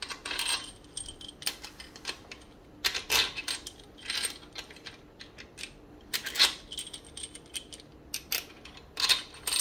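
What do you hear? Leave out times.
Loose steel bolts clinking together in a handful and tapping against the crankshaft bearing caps of an upturned BMW M54 engine block as they are set into their holes: irregular sharp metallic clicks and jingles.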